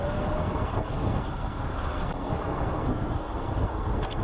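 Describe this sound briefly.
Wind rushing over a GoPro microphone on a moving electric scooter, with a faint electric-motor whine that slowly rises in pitch as the scooter speeds up.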